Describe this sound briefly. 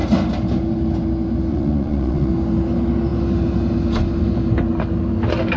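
JCB 3DX backhoe loader's diesel engine running steadily as its front loader bucket works the stone pile, with several bursts of rocks clattering and scraping against the steel bucket and tipping into a tractor trolley.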